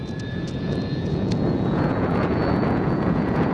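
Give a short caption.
Aérospatiale AS 332 Super Puma helicopter running on the ground with its rotors turning: a steady rushing noise with a high turbine whine that slowly rises in pitch.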